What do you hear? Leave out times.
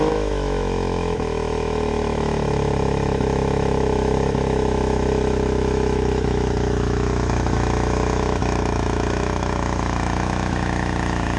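Two-stroke outboard motor starting.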